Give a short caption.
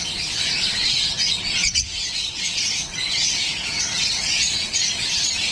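Masked lovebirds in an aviary chattering and squawking without pause, a dense high-pitched twittering of many birds at once.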